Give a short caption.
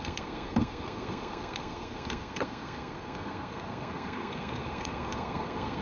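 Scattered clicks and knocks of a seat belt's metal latch and webbing against a plastic child car seat as the belt is threaded and fastened for a rear-facing install.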